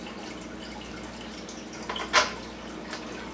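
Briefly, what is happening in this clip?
Scattered sharp clicks and taps from a screwdriver and small screws against the NVR's sheet-metal case as the hard drive is screwed in from underneath, over a steady low hum. The clicks come irregularly, a few at a time.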